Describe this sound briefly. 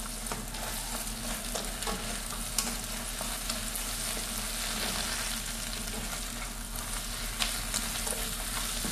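Tortilla strips and peppers sizzling in oil in a nonstick wok, stirred and scraped with a slotted spatula, with small clicks from the strokes.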